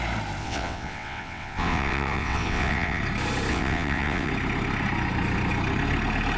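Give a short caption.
Tractor engine running steadily across several spliced shots.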